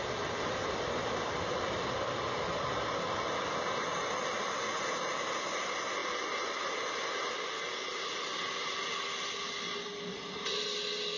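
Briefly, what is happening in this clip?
Steady rush of air drawn through a 38 mm PWK Airstriker carburettor and MRE VF2 reed cage on a flow bench.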